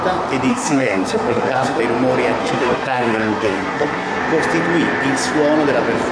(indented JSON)
{
  "title": "MAMbo, Take The Cage Train, Carlo Infante ricorda l'edizione del 1978. Bologna 31 Maggio 2008",
  "latitude": "44.50",
  "longitude": "11.34",
  "altitude": "51",
  "timezone": "GMT+1"
}